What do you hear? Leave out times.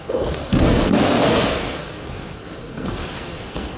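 Aikido breakfalls.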